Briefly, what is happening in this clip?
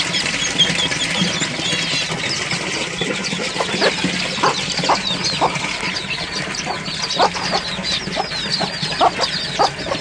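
Chickens in a flock: hens clucking in short, scattered notes while chicks peep in a continuous high chatter, over a steady low hum.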